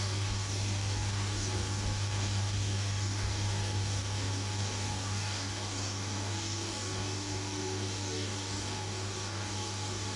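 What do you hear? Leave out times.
Steady low machine hum over an even hiss, from chicken breasts frying in a cast-iron grill pan on the hob.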